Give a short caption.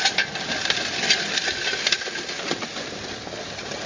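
Tractor engine running under load while working the ground.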